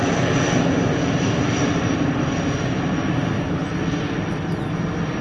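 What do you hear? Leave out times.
ATR 72-500 twin-turboprop climbing out overhead.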